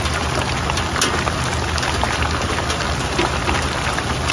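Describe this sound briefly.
Steady rain falling on wet fallen leaves and grass: a constant hiss with many separate close drops ticking on the leaves.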